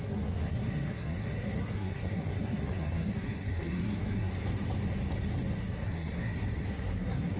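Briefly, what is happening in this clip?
Transfer train of Trenord ETR 521 'Caravaggio' units hauled by E464 electric locomotives rolling past at an even pace, with a steady rumble of wheels on the rails.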